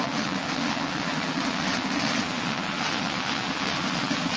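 Ocean surf breaking on the shore, a steady rushing noise with no let-up.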